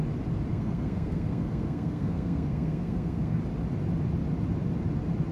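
Jet airliner cabin noise at cruise altitude: a steady low rumble of engines and rushing air that does not change.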